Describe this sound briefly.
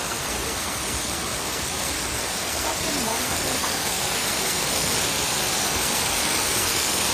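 Steady rushing of a small garden waterfall cascading over rocks.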